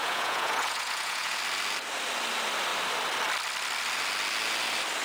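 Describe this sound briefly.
Diesel engine of an old Bray wheel loader running.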